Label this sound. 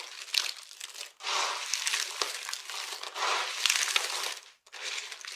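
soap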